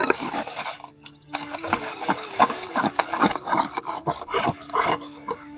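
Hands scouring a stainless steel plate with gritty ash during dish washing: quick, rough scraping strokes, about two or three a second, with a short pause about a second in.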